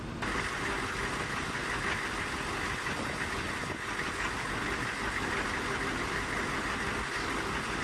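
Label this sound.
truck engine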